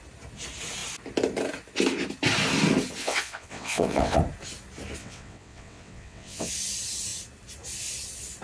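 Hands handling a tarot deck and its cardboard box on a wooden table: quiet rubbing and scraping of card stock, then a few light knocks about four seconds in as the box is set down, and soft brushing of hands over the box near the end.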